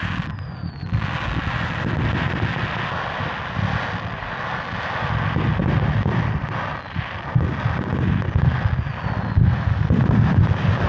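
Fireworks barrage: shells launching and bursting in rapid succession, their booms and crackling running together into a continuous rumble that starts suddenly and grows louder toward the end. A short falling whistle about half a second in.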